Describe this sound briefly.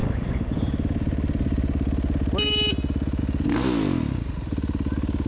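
Yamaha dirt bike's engine running at low speed.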